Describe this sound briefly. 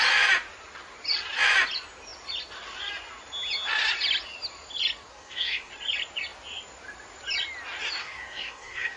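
Many birds chirping and calling in a busy chorus of short, high notes.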